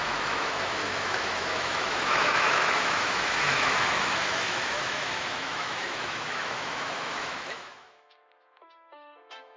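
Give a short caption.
Street traffic on a busy city street: cars, motorbikes and three-wheeler auto-rickshaws passing.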